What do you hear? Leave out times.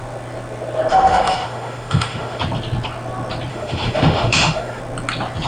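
Computer keyboard keys and mouse buttons clicking, scattered irregularly a few at a time, over a faint steady low hum.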